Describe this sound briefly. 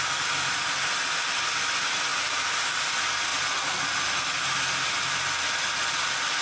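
Electric drill running steadily, spinning a welding electrode in its chuck while a stainless steel knife edge is drawn along the rod's flux coating, which wears away as powder.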